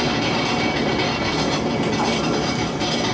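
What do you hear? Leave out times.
Large belt-driven sawmill band saws running with a steady mechanical hum and rattle as a mahogany slab is sawn.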